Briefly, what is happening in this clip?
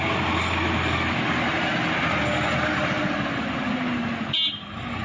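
Swaraj 744 XT tractor's diesel engine running steadily close by as it hauls a fully loaded trolley.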